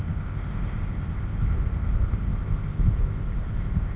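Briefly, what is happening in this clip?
Motorcycle running at cruising speed, its engine under a heavy low rumble of wind buffeting the microphone.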